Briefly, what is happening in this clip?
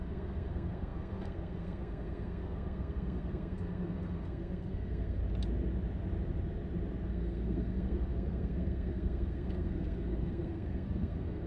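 Class 755 FLIRT bi-mode train heard from inside the carriage beside its power pack, with the diesel engines running steadily under way over a low rumble.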